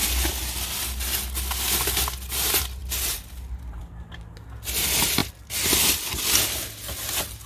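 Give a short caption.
Black plastic bags crinkling and rustling as a hand rummages through them.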